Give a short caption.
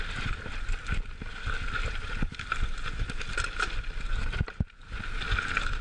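Mountain bike riding fast over rough singletrack: steady wind rush and tyre rumble with constant small rattles from the bike, heard through a chest-mounted camera.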